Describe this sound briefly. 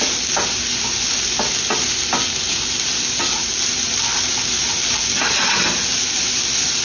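Cauliflower rice sizzling in sesame oil in a stainless steel skillet while a wooden spatula stirs it, tapping and scraping the pan now and then.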